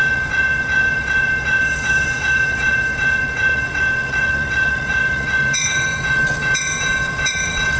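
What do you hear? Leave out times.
A level crossing warning bell rings steadily while a GMD F59PH diesel locomotive hauling a commuter train approaches.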